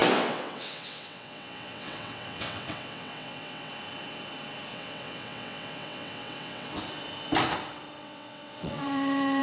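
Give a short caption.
Steel wire rods clattering and knocking against each other and the bench as they are handled, over a steady workshop machinery hum.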